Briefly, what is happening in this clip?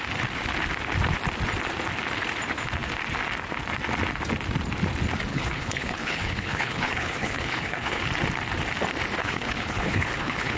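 A bicycle rolling over a gravel track: steady tyre crunch and rattle with many small clicks and knocks, over a low uneven rumble.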